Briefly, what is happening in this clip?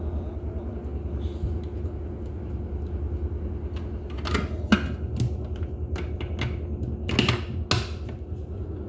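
KitchenAid food processor: a series of sharp plastic clicks and knocks as the bowl and lid are handled and fitted.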